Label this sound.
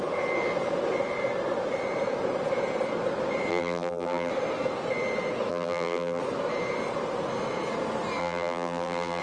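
reversing beeper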